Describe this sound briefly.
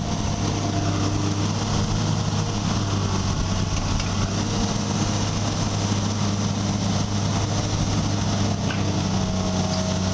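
Fiat-Hitachi FH200 crawler excavator's diesel engine running steadily while its upper structure slews round.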